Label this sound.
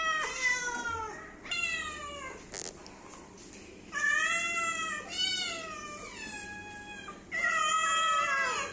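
cat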